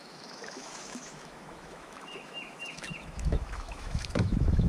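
Kayak drifting on fast river current, with soft water noise around the hull, then wind buffeting the microphone in loud, gusty low rumbles from about three seconds in.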